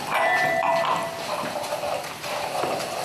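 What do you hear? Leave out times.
Red wine being poured from a bottle into a stemmed wine glass, the liquid gurgling and splashing into the glass.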